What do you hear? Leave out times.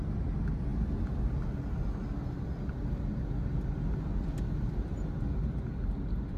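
Steady car engine and road noise heard from inside a small car's cabin while driving.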